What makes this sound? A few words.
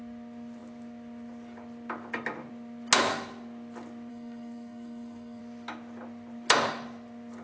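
lathe toolpost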